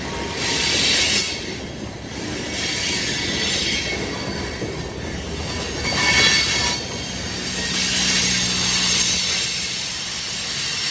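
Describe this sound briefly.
Freight train rolling past, its car wheels squealing in thin high tones over the steady rumble of the cars on the rail.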